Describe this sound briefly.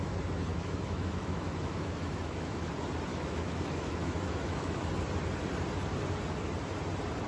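Combine harvester running while parked, its engine and threshing mechanism making a loud, steady mechanical drone.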